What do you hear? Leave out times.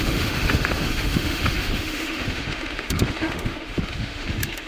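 Mountain bike on a dirt trail.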